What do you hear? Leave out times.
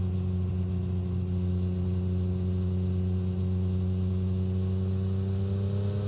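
2017 Triumph Street Triple 765R's inline three-cylinder engine through an SC-Project SC1-R titanium exhaust, heard without wind noise.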